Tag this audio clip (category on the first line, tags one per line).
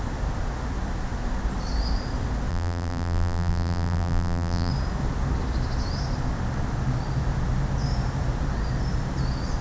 Soundscapes > Nature
artistic-intervention
Dendrophone
raspberry-pi
data-to-sound
sound-installation
phenological-recording
alice-holt-forest
field-recording
modified-soundscape
weather-data
natural-soundscape